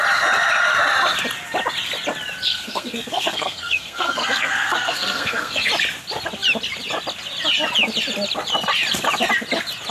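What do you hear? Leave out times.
A flock of hens and roosters clucking and calling, with a rooster crowing now and then. Many short sharp clicks are mixed in.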